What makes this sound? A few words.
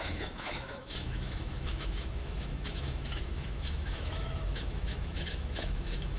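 hand plane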